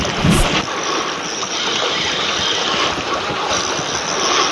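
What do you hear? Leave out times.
Sea water washing and sloshing against shoreline rocks.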